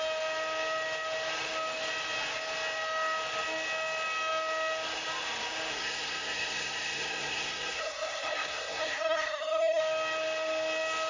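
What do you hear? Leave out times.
CNC router spindle running, its carving bit cutting an ornamental relief into wood: a steady loud hiss under a constant hum.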